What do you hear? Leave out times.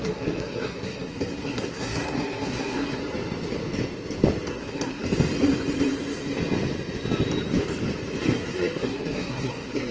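Indian Railways passenger coaches rolling past, wheels clattering over the rail joints with a continuous rumble.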